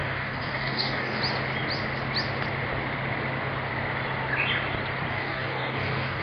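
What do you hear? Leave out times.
Japanese bush warbler (uguisu) calling.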